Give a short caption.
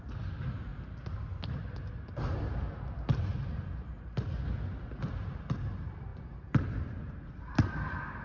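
A basketball bouncing on a hardwood gym floor.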